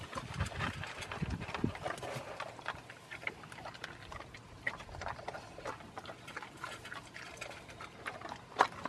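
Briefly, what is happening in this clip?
A dog eating dry kibble from a plastic bowl: many short, irregular crunches and clicks as it chews.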